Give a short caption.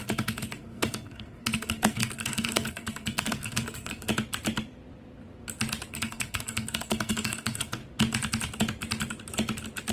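Typing on a Royal Kludge G68 mechanical keyboard fitted with stock RK blue clicky switches and no case foam: rapid, continuous key clicking with a few brief pauses.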